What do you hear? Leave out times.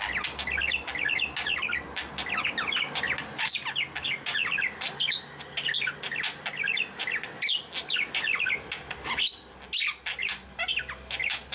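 Budgerigar chattering and warbling: a fast, continuous run of high chirps and sharp clicks.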